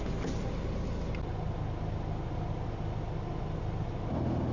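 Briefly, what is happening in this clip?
Handling noises, a string of clicks, knocks and rustles as a fabric bag is packed and zipped.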